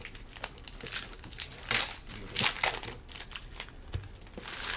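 Foil trading-card pack wrappers crinkling as gloved hands open and handle them, in a run of irregular crackles, loudest about two seconds in.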